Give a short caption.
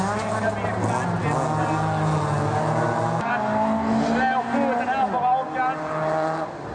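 Several folkrace cars racing on a dirt track, their engines revving up and falling back over and over, the pitches of different cars overlapping.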